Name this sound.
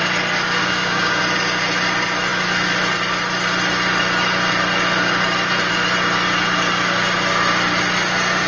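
machine hum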